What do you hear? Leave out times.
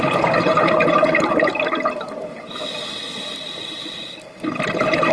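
Scuba diver breathing underwater through a regulator.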